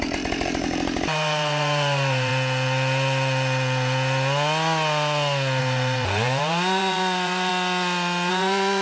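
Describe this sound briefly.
Husqvarna 572XP two-stroke chainsaw with a 28-inch bar and ripping chain running at full throttle, buried in a log and ripping lengthwise along the grain.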